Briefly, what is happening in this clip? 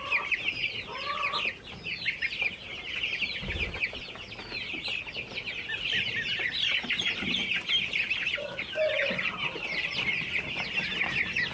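A flock of young chicks and goose goslings peeping: a dense, unbroken chorus of short, high cheeps from many birds at once.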